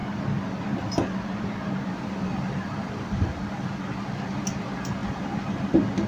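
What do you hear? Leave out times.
Steady low hum of background machinery or fan noise, with a few light clicks and a low thump.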